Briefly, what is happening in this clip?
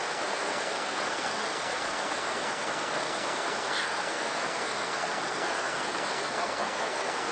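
Steady, unbroken rush of falling water from Crystal Falls on Cascade Creek.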